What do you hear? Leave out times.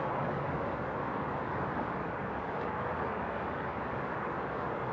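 Freight train's tank cars and hoppers rolling by on the rails: a steady rumble and rush of wheels on track.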